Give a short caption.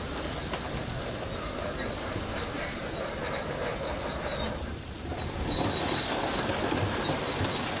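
Shantui DH17C2 crawler bulldozer working, its diesel engine running steadily under loud metallic clanking and recurring high squeals from its steel tracks.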